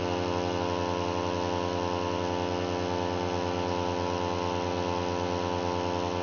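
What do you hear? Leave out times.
Two 30cc two-stroke brush cutter engines, a Mitsubishi TU33 and a Stihl FR3001, coupled shaft to shaft and held at full throttle against each other, their clutches slipping until they smoke.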